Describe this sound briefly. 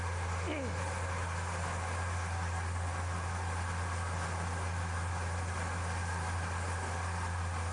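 Electric feed mill machine running steadily, a loud, unchanging low hum as it mixes pig feed.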